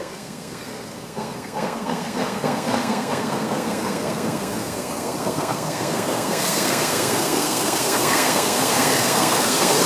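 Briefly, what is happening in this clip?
Harz narrow-gauge DR Class 99.23-24 2-10-2T steam tank locomotive moving slowly up alongside, hissing steam vented low at its cylinders.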